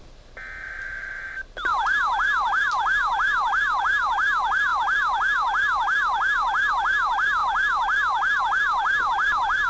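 Weather alert radio receiver sounding its siren alert for a severe thunderstorm watch: a loud, fast warbling tone sweeping up and down about three times a second. About half a second in it is preceded by a brief buzzing data burst.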